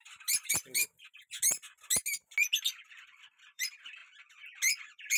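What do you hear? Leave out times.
Pet lovebirds calling: a rapid run of sharp, high squawks, over a dozen in all.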